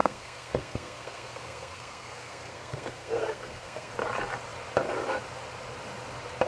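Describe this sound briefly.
Cabbage sizzling in oil in a frying pan while a spatula scrapes chopped fresh herbs off a wooden cutting board into the pan and stirs them in. Several sharp clicks of the spatula against pan and board.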